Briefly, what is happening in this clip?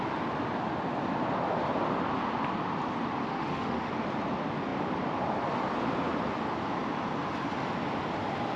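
Steady roar of passing road traffic, swelling and fading as vehicles go by.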